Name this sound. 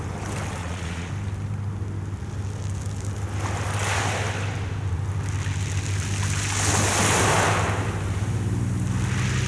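sea waves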